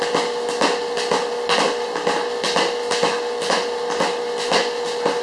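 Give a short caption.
Dance steps.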